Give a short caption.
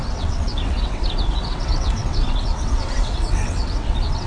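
Many small birds chirping in a continuous busy chatter over a steady low rumble.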